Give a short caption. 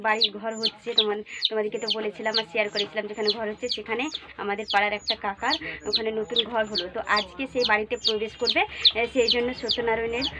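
Chickens clucking and calling continuously.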